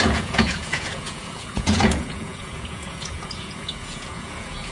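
A few dull knocks and thumps of kitchen handling, the loudest about two seconds in, while cooking oil is poured into an empty frying pan.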